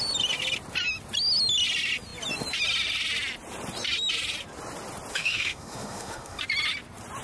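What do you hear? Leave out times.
Birds calling: many short, high chirps and whistled notes, with a few quick buzzy trills, over steady background noise.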